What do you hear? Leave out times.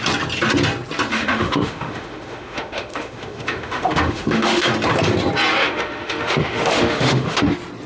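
Irregular clicks, taps and scrapes as gloved hands pry at plastic retaining clips and handle parts against the sheet-steel chassis of a Dell XPS 8900 desktop during disassembly.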